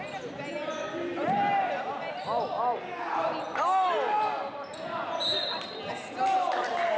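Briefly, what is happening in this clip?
Basketball game on a gym court: the ball bouncing, sneakers squeaking in short rising-and-falling chirps, and voices of players and crowd echoing through the hall.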